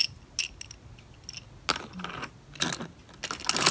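Small plastic toy pieces clicking and rattling as they are handled and set down on a plastic playset, with scattered light taps and a couple of short rustling clusters.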